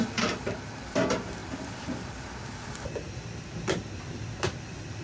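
Kitchen utensils knocking and clinking several times over a steady background hum, the sharpest knock about a second in.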